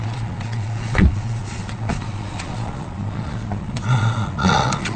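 Steady low hum inside a parked car, with one sharp click about a second in and a brief muffled sound around four seconds in, as a drone remote controller is handled.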